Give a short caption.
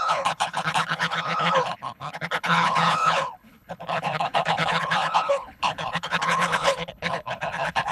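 Domestic geese honking repeatedly, call after call with only brief pauses, in an aggressive squabble with necks stretched low at one another.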